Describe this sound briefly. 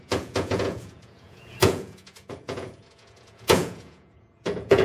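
Hammer blows on a mini airboat hull, pounding out dents: a series of irregular sharp knocks.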